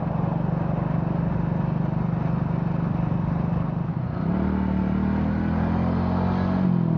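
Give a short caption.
A road vehicle's engine running while travelling along a road, with wind and road noise over it.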